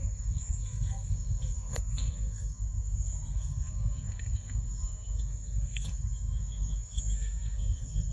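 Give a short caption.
Insects droning at one steady high pitch over a low rumble, with a few short sharp clicks.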